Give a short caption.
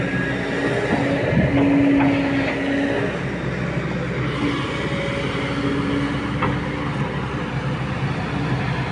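Kobelco SK200 hydraulic excavator running: its diesel engine hums steadily and swells at intervals as the arm and bucket dig mud out of a ditch.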